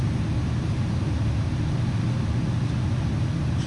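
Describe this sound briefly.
Boeing 747 cabin noise heard from a window seat over the wing while the jet climbs after takeoff: a steady low rumble of the engines and rushing air, with no change in level.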